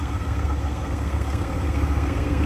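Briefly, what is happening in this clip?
Diesel log truck's engine heard from inside the cab, running steadily at low speed.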